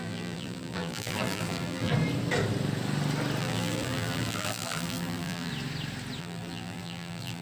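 Muddy pond water sloshing and splashing as a hand scoop net is swept through it, with the loudest splashes about one, two and a half and four and a half seconds in. A low steady hum runs underneath.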